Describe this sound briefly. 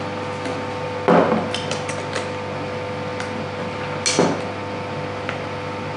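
Dishwasher running with a steady hum, an absurd noise.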